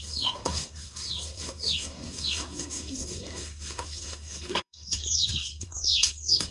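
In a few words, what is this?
chick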